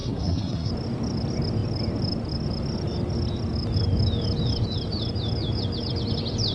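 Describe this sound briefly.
Outdoor ambience: an insect trilling continuously at a high pitch, with bird chirps and short trilled calls scattered over it, above a low steady rumble.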